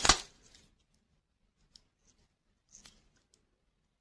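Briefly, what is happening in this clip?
Thin plastic film wrapper crinkling and tearing as it is peeled off a lollipop toy capsule, in several spells of dense crinkling, with sharp clicks and taps of hard plastic between them.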